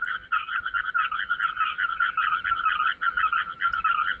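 A dense chorus of frogs calling from the flooded field: an unbroken run of rapid, overlapping pulsed notes.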